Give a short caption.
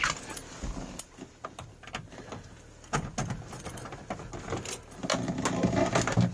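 Car keys jangling and clicking at the ignition, with scattered small clicks and rattles; no engine is running yet.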